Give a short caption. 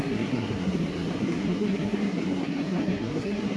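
Steady cabin noise of a jet airliner taxiing on its engines, heard from inside the cabin: an even low hum with a faint steady whine running through it.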